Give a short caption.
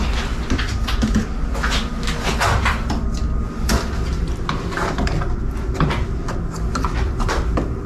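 Scattered clicks, taps and rubbing as wires and meter test leads are handled at an open outlet box.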